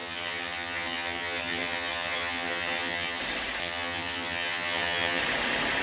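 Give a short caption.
Horizontal band sawmill running steadily, its blade cutting lengthwise through a young teak beam.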